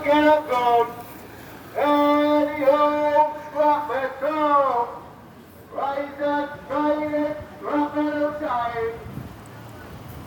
Soundscapes > Urban
Splott - Any Old Scrap Metal - Habershon Street
Recorded on an iPhone SE.
splott, wales